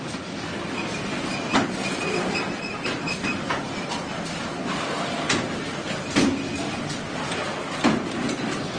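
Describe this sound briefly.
Loaded container wagons of a freight train rolling steadily past over a bridge.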